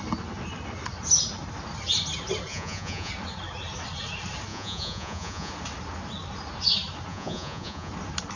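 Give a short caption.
Backyard songbirds chirping and calling in short, scattered notes, some quick descending note runs and sharp single calls, over a steady low background hum.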